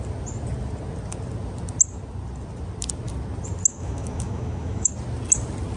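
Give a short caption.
A male northern cardinal cracking seeds in its beak at close range.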